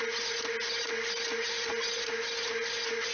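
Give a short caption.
Ridgid R4520 table saw running and rip-cutting plywood: a steady blade whine with the rough noise of the cut.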